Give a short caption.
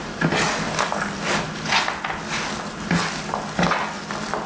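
Bare hands squeezing and mixing a wet minced-meat filling with chopped onion and coriander in a plastic bowl.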